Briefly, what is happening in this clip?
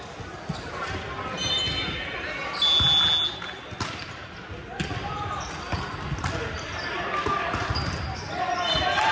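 Busy gym noise in a large echoing hall: players' voices calling and shouting.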